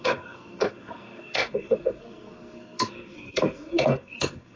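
Light, irregular clicks and taps of a spatula against nonstick frying pans while crepes are turned, about a dozen in all, coming quicker near the end, with the loudest about four seconds in.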